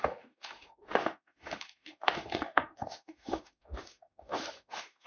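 Silver reflective softbox fabric rustling and crinkling as gloved hands pull and fold it, in about a dozen short, irregular bursts.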